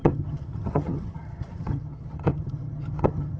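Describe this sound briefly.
Scattered knocks and scrapes of a corrugated plastic culvert pipe and its flared plastic end section being handled and fitted together by hand, over a low steady rumble.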